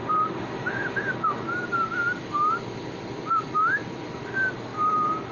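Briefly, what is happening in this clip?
A woman whistling through pursed lips.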